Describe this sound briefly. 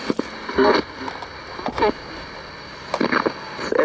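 Spirit box sweeping through radio stations: a steady static hiss.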